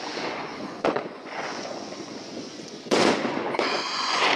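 Fireworks going off: a sharp bang about a second in, then a louder bang just after three seconds and a second one soon after, followed by a steady rush of noise as the burst spreads.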